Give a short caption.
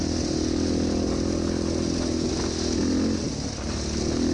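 A quad's engine running hard at a steady speed, easing off the throttle several times and picking back up, with a steady hiss of wind and tyres on gravel.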